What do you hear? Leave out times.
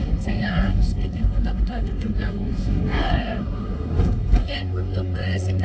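Steady engine and road rumble of a moving car heard from inside, under a voice talking.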